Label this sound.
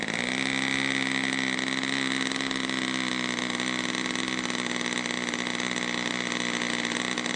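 model airplane engine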